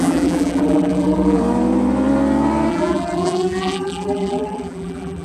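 Racing motorcycles accelerating hard down the straight, several engines rising steadily in pitch together. The sound fades in the last second or two as the bikes pull away.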